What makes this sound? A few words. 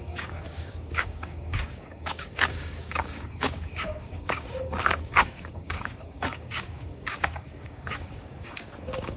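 footsteps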